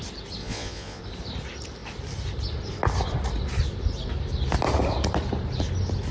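A few sharp wooden knocks as a ball is struck with a DSC Krunch 2.0 English willow cricket bat and bounces on a concrete court; the loudest knock comes about four and a half seconds in, with a smaller one right after it.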